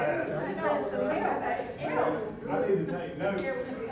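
Several people talking at once: indistinct, overlapping conversation in a large room.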